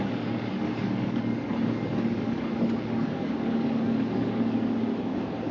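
Steady low motor hum on a small boat on open water, over a constant wash of wind and water noise.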